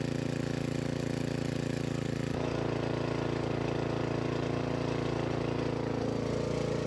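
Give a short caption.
Small single-cylinder engine running steadily, lubricated with thin vegetable oil in place of engine oil.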